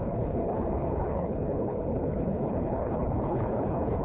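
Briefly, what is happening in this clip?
Motorcycle engine running steadily while riding at speed, mixed with heavy wind noise on the action camera's built-in microphone.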